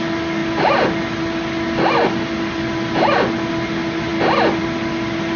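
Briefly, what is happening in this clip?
Motorized scanning stage stepping a needle hydrophone through an ultrasound transducer's field.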